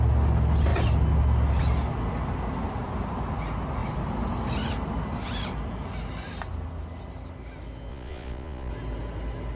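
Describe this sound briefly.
Axial SCX24 micro RC rock crawler's small electric motor and gears running as it crawls over rocks, with a few sharp clicks of the truck against stone.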